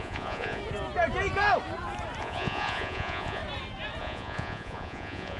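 Several voices calling and shouting over one another across an open soccer field, from young players and sideline spectators, with no single voice standing out.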